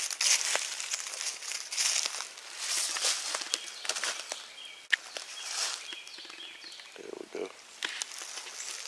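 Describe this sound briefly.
Footsteps crunching through dry leaf litter on a forest floor, uneven as the walker moves and pauses, with a few sharp snaps and clicks among the rustling.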